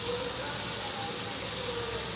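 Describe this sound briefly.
Mushrooms and tomato masala sizzling steadily in an aluminium kadai.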